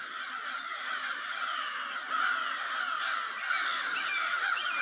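A flock of crows cawing continuously, many calls overlapping, as they mob a red-shouldered hawk.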